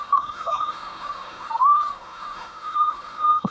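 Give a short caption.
A steady high-pitched whistle-like tone that wavers slightly in pitch, with a few faint clicks.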